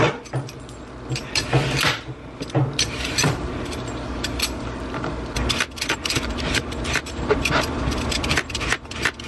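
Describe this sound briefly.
Kitchen clatter.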